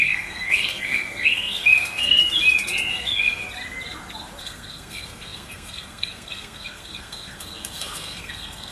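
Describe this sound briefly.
Small birds chirping in quick runs of short notes, with an insect's even, pulsing trill coming and going underneath.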